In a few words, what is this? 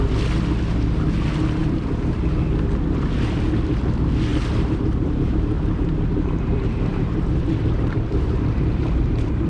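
boat hull splash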